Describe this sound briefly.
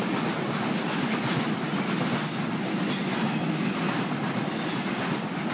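Container freight train hauled by an ÖBB Taurus electric locomotive passing close by, its wagons running steadily over the rails.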